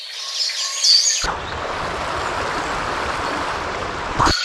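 Small birds chirping over the steady rush of river water. The chirping is clearest in the first second or so and again near the end.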